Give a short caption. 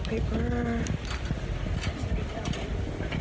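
Handling noise from a hand-held phone carried while walking: clothing rubbing and brushing against the microphone.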